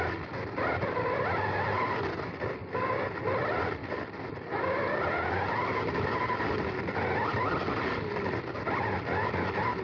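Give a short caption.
Onboard sound of a Serpent SDX4 4wd electric RC buggy racing. Its brushless motor and drivetrain give a high whine that rises again and again as the throttle is squeezed, over a steady noise of tyres and chassis on the track.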